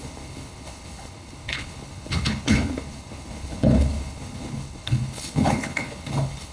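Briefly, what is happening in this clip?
Light clicks and knocks from handling the small metal parts of a Victorinox Cadet pocketknife and a small plastic bottle on a rubber-topped board. There are about a dozen short knocks.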